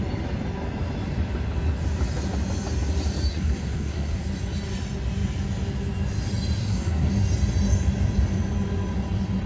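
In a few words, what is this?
freight train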